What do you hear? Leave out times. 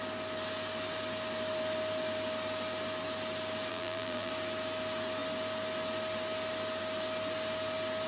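Vacuum cleaner running steadily: a constant rushing hiss with a high motor whine held on one pitch.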